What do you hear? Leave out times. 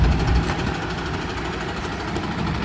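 Diesel engine of a MAN TGX 26.480 tractor unit, a 12.4-litre straight-six, idling steadily.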